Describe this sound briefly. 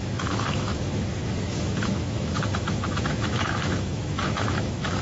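Plastic Rubik's Cube being turned by hand: faint, quick plastic clicks as the layers snap round, coming in short clusters with pauses between them.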